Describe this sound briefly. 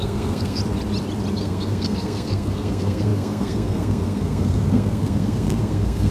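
Honeybees at the hive entrance humming steadily and faintly.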